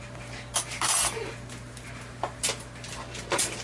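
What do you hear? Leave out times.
Wire dishwasher racks clinking and rattling in a few short bursts as a kitten climbs about inside the open dishwasher, over a faint steady hum.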